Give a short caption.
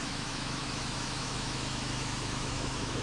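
Steady hiss of snow foam spraying from a lance on a Karcher K4 pressure washer, over the constant motor-and-engine drone of the washer and the portable petrol generator powering it.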